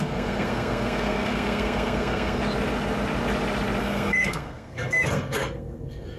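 Microwave oven running with a steady hum that stops about four seconds in, followed by its beeps and a clack as the door is popped open.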